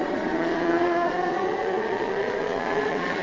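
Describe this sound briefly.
Several racing motorcycle engines running hard on the circuit, their notes overlapping and slowly sliding in pitch as the bikes pass.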